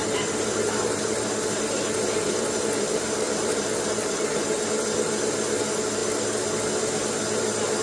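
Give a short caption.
RMT TGB14 CNC pipe threading machine running a cut on a flanged ductile iron pipe end, with the tool head turning against the stationary pipe. It gives a steady mechanical hum with a constant whine and no pauses.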